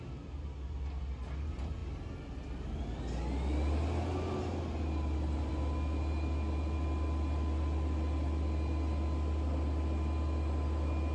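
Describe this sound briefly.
Mantis front-loader garbage truck's engine idling.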